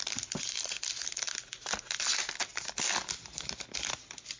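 Crimped wrapper of a 2019 Topps Allen & Ginter baseball card pack being torn open and crinkling as the cards are pulled out, in a run of crackles that is loudest a little past the middle.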